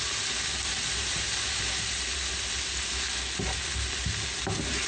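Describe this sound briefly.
Sliced artichokes cooking in a pan with pasta water, sizzling steadily.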